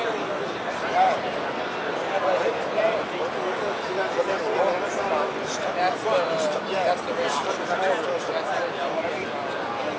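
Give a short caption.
Indistinct voices talking steadily, too blurred for any words to be made out.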